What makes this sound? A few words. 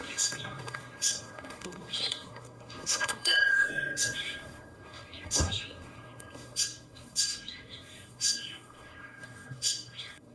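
spoon and bowl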